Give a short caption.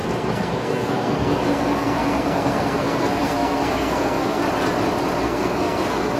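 A tour boat's engine running steadily, an even mechanical sound with no change in speed.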